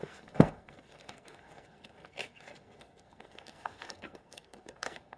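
Paper banknotes and plastic binder envelopes rustling and crinkling as they are flipped and handled, in short irregular bursts, with one sharp knock about half a second in.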